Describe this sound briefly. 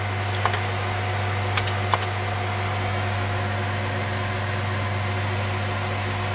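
Dual-Xeon file server running with its fan assembly removed: a steady hum and whir with a few fixed tones in it, still fairly noisy.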